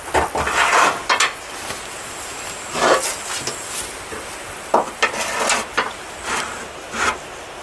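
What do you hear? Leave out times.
Metal spit rods clanking, knocking and scraping against a steel barrel smoker as skewered whole chickens are fitted into it. The knocks come irregularly.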